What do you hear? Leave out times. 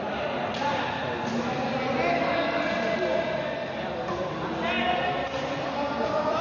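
Badminton play in an echoing hall: sharp, irregular clicks of rackets striking the shuttlecock, over steady chatter and calls from players and spectators.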